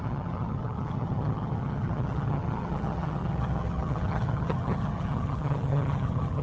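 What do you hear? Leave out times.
An off-road 4x4's engine runs with a steady low drone as the vehicle wades through a deep ford.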